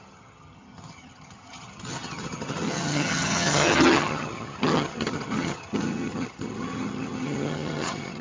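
Yamaha YZ250 two-stroke dirt bike engine riding past: it grows louder to a peak about three and a half seconds in, then revs up and down with throttle changes as the bike climbs away, fading near the end.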